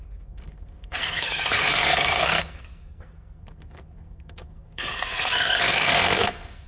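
Impact tool on a socket extension run in two bursts of about a second and a half each, its pitch rising as it spins up, tightening the stainless T-bolt clamp nuts on a silicone charge-tube coupler.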